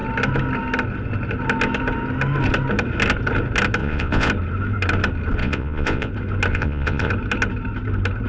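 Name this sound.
rally car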